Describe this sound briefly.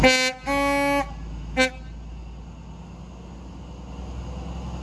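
Class 43 HST power car's diesel engine running.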